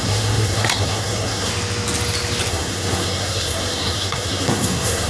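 A gaited horse moving under saddle on soft arena dirt: muffled hoof footfalls and a few sharp clicks, over a steady low hum.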